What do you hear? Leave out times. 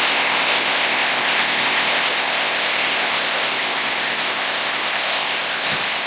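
Steady rain falling on the fabric of a tent, heard from inside it as an even hiss of drops.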